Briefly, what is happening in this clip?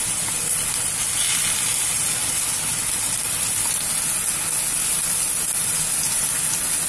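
Ground moong dal paste sizzling steadily in hot oil in a non-stick frying pan as its water cooks off, with a few faint light clicks.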